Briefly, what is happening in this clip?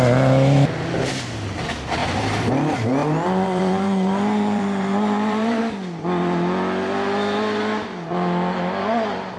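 Rally car engines being driven hard, the pitch climbing and dropping again and again with the revs and gear changes.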